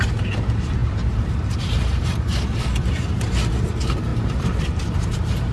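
Light rubbing and scratching of a gloved hand and a filler hose nozzle against the rear differential's fill port, with a steady low hum underneath.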